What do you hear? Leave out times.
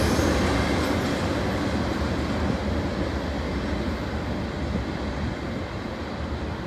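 Rail cars of a CSX rail train rolling away down the track, the rumble of the wheels fading steadily as the last car draws off.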